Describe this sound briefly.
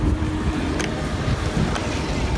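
Street background noise: a steady low rumble of traffic and running engines.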